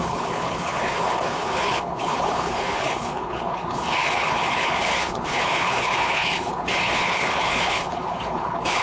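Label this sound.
airbrush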